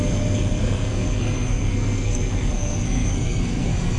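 John Deere 8520 tractor's six-cylinder diesel engine running steadily on the road while pulling a cultivator: a continuous low drone with a faint high whine above it.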